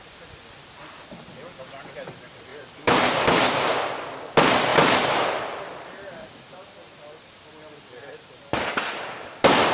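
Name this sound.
rifle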